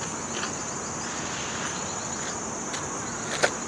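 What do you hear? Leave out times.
Steady high-pitched drone of insects, with a few short sharp noises breaking through.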